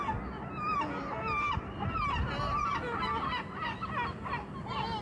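Kittens mewing: many short, high calls in quick succession, some overlapping, thinning out near the end.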